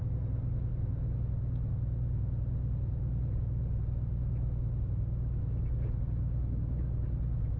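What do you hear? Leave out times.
Steady low drone of a Kenworth tractor's diesel engine with road noise, heard from inside the cab while driving with a loaded lowboy trailer in tow.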